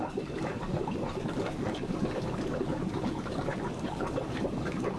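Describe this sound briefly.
Water churning and splashing steadily in a concrete fish-holding vat, with a long-handled fish net being swept through the water.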